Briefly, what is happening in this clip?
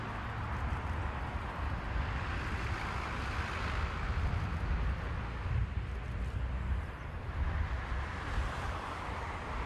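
Airbus A380's four Rolls-Royce Trent 900 turbofans at take-off thrust: a loud, steady jet roar with a deep rumble beneath.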